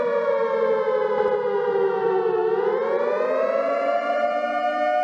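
Outdoor tornado warning siren sounding a two-note chord, which sinks slowly in pitch for about three seconds, rises back within about a second, then holds steady.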